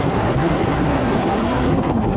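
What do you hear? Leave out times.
Kintetsu electric train pulling out of the station and rolling past close by, with steady running and motor noise.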